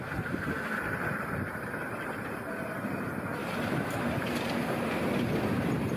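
Class 52 steam locomotive 52 8177 rolling slowly tender-first past at close range, its wheels and running gear knocking and clanking irregularly over a steady rushing noise, growing louder as it draws near.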